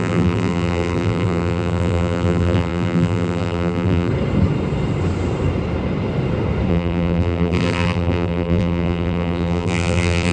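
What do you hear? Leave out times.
Argo Wilis passenger train passing close by at reduced speed for track work.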